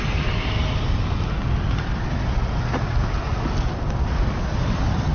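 Wind buffeting the microphone: a steady low rumble with a faint hiss over it and a couple of faint ticks.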